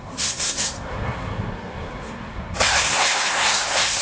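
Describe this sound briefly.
Compressed air blowing from an air-hose nozzle to clean off a 15 HP Johnson outboard.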